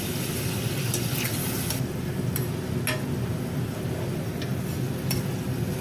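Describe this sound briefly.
Potato gnocchi sizzling in melted butter in a steel frying pan, with clinks and scrapes of a metal slotted spoon against the pans, over a steady low hum.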